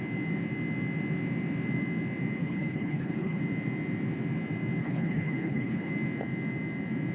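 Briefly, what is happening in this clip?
Steady cabin roar of a Boeing 747-400ER's GE CF6-80C2 turbofans during the climb after takeoff, heard from a window seat over the wing.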